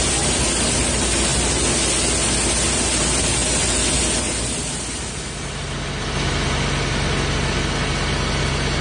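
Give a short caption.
Tractor-driven thresher running: a loud, even rushing hiss as grain and chaff shake through its sieve.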